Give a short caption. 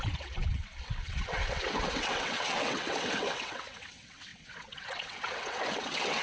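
Shallow water splashing, sloshing and trickling as bamboo polo fish traps are plunged into the water and mud and lifted out dripping.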